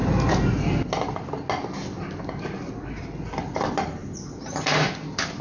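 A thin metal pry tool scraping and clicking against the edge of a round clock case as the case and bezel ring are prised apart. There are scattered small clicks, with a louder clack about four and a half seconds in and another near the end.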